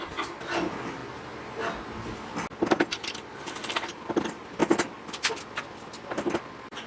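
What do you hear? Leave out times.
Irregular metal clinks and knocks of a spanner on a nut and bolt and of the steel parts of a homemade mortiser's sliding table being handled and moved.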